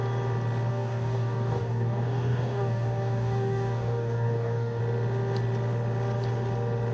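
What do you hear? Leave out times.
Yanmar VIO35 mini excavator's diesel engine running steadily at working speed while the bucket digs and levels soil. A constant drone, with a few brief changes in tone as the boom and bucket move.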